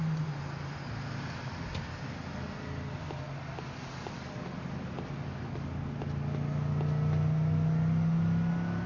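Car engine running steadily as the car drives along. It gets louder in the second half, and a faint rising whine near the end shows it speeding up.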